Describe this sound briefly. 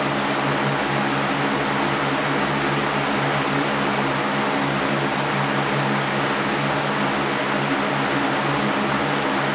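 Large wire-caged floor fan running steadily: a constant rush of air over a low motor hum.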